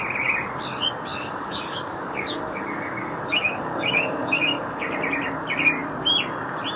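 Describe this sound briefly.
Northern mockingbird singing a long, continuous string of varied high phrases, many notes repeated several times in quick succession before it switches to the next, over a steady background hiss.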